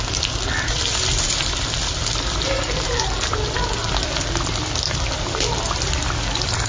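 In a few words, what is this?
frying fish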